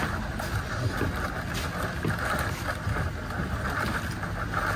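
Steady engine rumble and rushing wind of a boat under way, which cuts off suddenly at the end.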